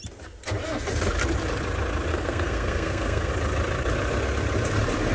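Open safari game-drive vehicle's engine running steadily, coming in abruptly about half a second in after near quiet.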